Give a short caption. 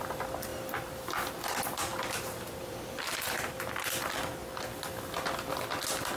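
Plastic food packets crinkling and being torn open by hand, in clusters of dense crackly clicks and rustles, over a steady low hum.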